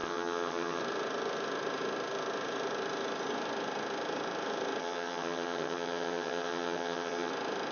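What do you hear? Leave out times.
Home-movie film projector running, a steady mechanical whir with several constant tones.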